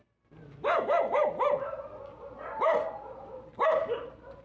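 Dog barking: a quick run of about four barks about a second in, then single barks near three seconds and four seconds in. The sound cuts out for half a second at the start.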